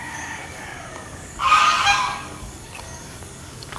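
A farmyard bird calling: a fainter drawn-out call, then one loud call lasting under a second, about one and a half seconds in.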